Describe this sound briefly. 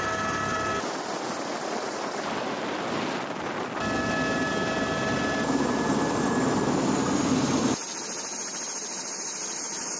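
Turbine helicopter running: a steady whine of several tones over the rotor and engine noise, cut together from several shots.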